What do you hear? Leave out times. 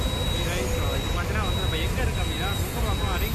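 Steady wind rumble on the microphone and road noise from riding a motorcycle in city traffic, with a man's voice faintly under it. The sound drops out completely for a moment late on.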